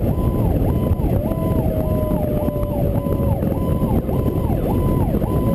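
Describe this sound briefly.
Fire truck running with its sirens on, heard over heavy wind and road noise on the microphone.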